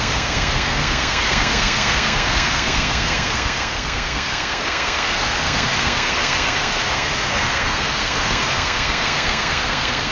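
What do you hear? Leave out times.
Steady wind noise on the microphone, a low rumble with a hiss above it, mixed with the wash of choppy water.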